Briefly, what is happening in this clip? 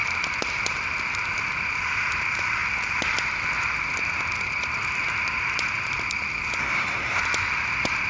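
Night ambience: a steady chorus of crickets trilling, with a campfire crackling in scattered sharp pops throughout.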